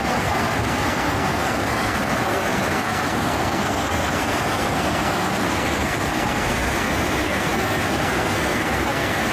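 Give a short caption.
Water rushing steadily over the shallow rock ledges and small cascades of a waterfall.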